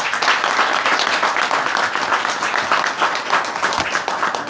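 Applause: a roomful of people clapping their hands.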